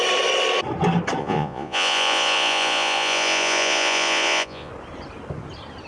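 Circular saw in a saw bench cutting through timber, in two long, steady stretches broken about half a second in by a second of knocks and rubbing. The saw cuts off abruptly about four and a half seconds in, leaving a quieter rustle.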